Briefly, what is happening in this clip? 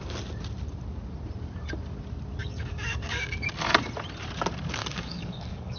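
Long-handled loppers cutting bare fruit-tree branches during winter pruning: a series of sharp clicks and snaps, several close together.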